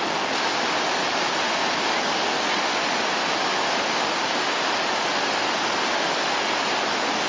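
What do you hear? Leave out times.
Floodwater rushing and churning through a breach in a washed-out earthen bridge road, a steady, unbroken rush of falling water.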